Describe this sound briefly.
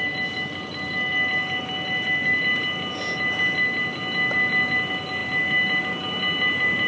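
Railroad crossing warning bell ringing steadily with the barriers down, the signal that a train is approaching.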